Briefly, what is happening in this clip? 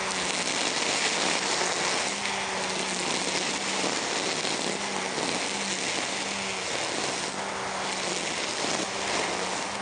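EGO Power+ cordless brush cutter running steadily, its head hissing through tall grass as it is swung from side to side, with a steady electric motor hum underneath.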